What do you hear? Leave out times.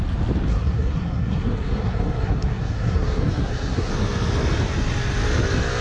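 Wind rumbling on a helmet-mounted camera's microphone while riding a bike at speed.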